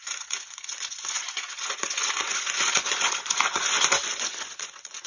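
Small plastic bags of diamond painting gems crinkling as they are handled: a dense, continuous crackle of fine clicks.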